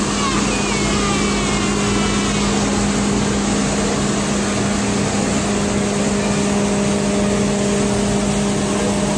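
Diesel engine of a self-propelled crop sprayer running steadily as the machine drives slowly past, a constant drone with a steady low pitch.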